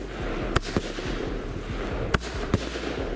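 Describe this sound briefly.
Argento "Austria" consumer firework battery firing.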